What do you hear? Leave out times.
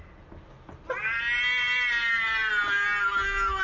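Domestic cat meowing.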